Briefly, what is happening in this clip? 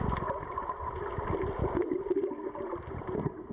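Underwater sound picked up by a camera held underwater.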